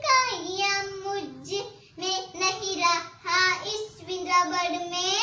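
A young girl singing solo, unaccompanied, in held notes; her last note sweeps sharply up in pitch and breaks off near the end.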